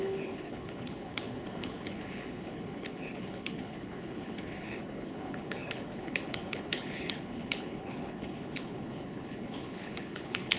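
Woodpecker pecking at tree bark: irregular sharp taps, one louder near the end, over a steady low background rumble.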